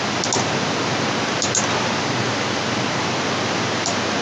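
Computer mouse button clicks: two quick pairs of clicks in the first two seconds, then a single click near the end, with near silence around them.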